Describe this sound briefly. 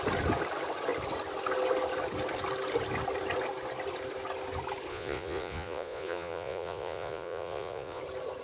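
Water washing and trickling along the hull of a boat under way, a steady wash of noise. A faint, steady two-note hum runs underneath.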